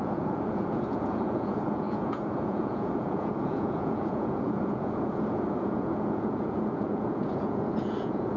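Airliner cabin noise in flight: a loud, steady rushing drone from the engines and airflow, strongest in the low and middle range.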